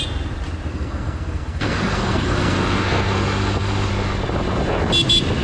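Motorcycle engine running while riding, with wind rushing over the microphone. Two short high-pitched beeps sound, one right at the start and one just past four and a half seconds in.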